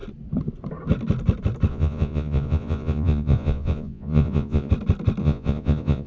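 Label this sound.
airsoft gun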